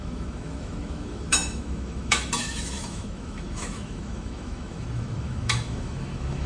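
A metal utensil clinking against a stainless-steel bowl as a pale mixture is stirred: about five sharp clinks at uneven intervals, two close together near the middle.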